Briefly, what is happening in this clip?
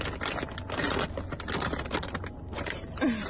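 Plastic snack bag of Saeukkang shrimp crackers being shaken and squeezed close to the microphone, giving a fast, continuous crinkling and crunching. A steady low hum runs underneath.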